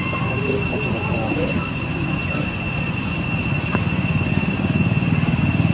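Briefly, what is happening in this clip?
Steady high-pitched insect drone, one unchanging whine with an overtone above it, typical of cicadas in dry tropical woodland.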